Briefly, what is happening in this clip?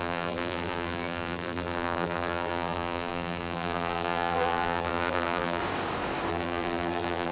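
Cicadas buzzing in the trees in one steady, unbroken high-pitched drone.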